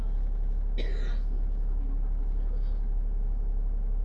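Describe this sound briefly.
Single-deck bus's diesel engine idling steadily while stationary at a red light, heard from inside the passenger cabin as a constant low hum.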